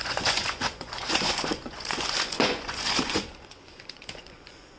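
Thin LDPE plastic bag crinkling as it is opened to take out a hair straightener, with a sharp crackle about two and a half seconds in. The crinkling stops about three and a half seconds in.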